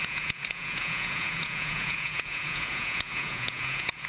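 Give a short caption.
Kawasaki Ninja sport bike's engine running as it rides along, its low note stepping up and down a little with the throttle, under a steady rush of wind and wet-road noise.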